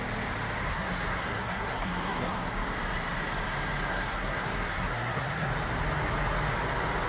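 Steady road traffic noise from cars on the adjacent street, a continuous low rumble that grows a little louder in the second half.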